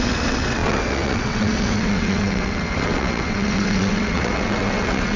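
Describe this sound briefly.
Multiplex FunCub's electric motor and propeller close to the microphone. It is throttled up in steps.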